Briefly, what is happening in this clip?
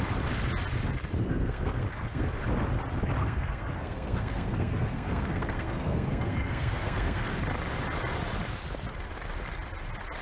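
Wind rushing and buffeting over the camera microphone while skiing downhill.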